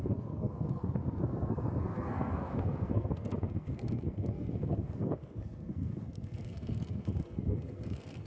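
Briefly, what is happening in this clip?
Steady wind rushing over the microphone of a phone mounted on a moving electric bike, mixed with road noise from the ride.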